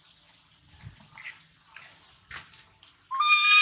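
A baby macaque gives one loud cry near the end, a held, high call lasting well under a second that drops in pitch as it stops. Before it there are only faint scattered clicks and rustles.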